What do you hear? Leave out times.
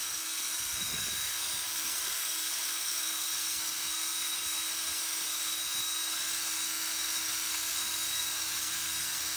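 Power drill running steadily as it turns the 2-inch auger that feeds salt out of the dispenser spout.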